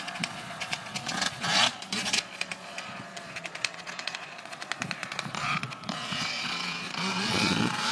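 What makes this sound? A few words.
dirt bike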